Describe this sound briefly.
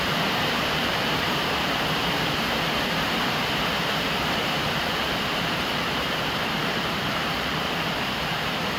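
Steady rain, with a stream of rainwater pouring from a plastic downpipe and splashing onto the wet lid of a large water jar.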